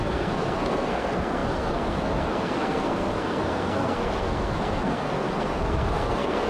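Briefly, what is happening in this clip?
Steady rush of a fast-flowing creek riffle.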